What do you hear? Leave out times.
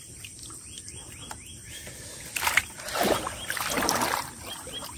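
Shallow muddy paddy water splashing and sloshing in irregular bursts as a big catfish is grabbed and held down by hand and waded through.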